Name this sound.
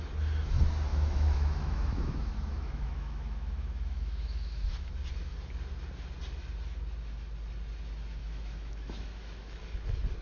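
handling noise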